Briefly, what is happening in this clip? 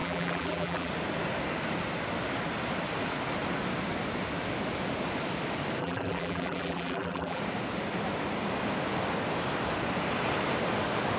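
Surf and breaking waves rushing steadily. A small boat's outboard motor passes close through the swell.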